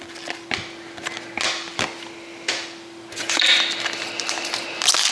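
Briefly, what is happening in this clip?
Trading cards flicked through by hand with light clicks.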